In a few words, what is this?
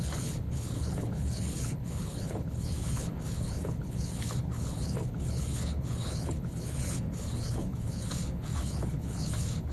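sharpening stone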